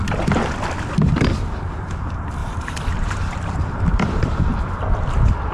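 Water slapping against a plastic fishing kayak's hull, with scattered knocks and clicks from the boat and gear, the loudest about a second in, over a low wind rumble on the microphone.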